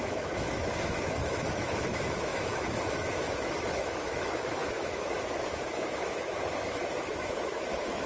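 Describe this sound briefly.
Sea surf breaking on a sandy beach: a steady, unbroken rush of waves.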